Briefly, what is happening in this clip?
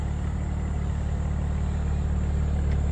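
A 2022 Audi S4's turbocharged 3.0-litre V6 idling steadily through its exhaust, which has the factory sport resonator, with a deep, even drone.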